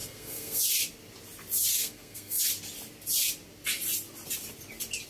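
Broom sweeping a floor: short brushing swishes, one stroke about every second, growing softer over the last couple of seconds.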